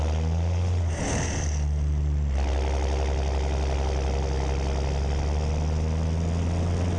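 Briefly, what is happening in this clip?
John Deere 6920 tractor's six-cylinder diesel engine running under way.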